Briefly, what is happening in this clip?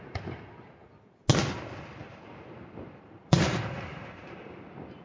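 Aerial firework shells bursting overhead.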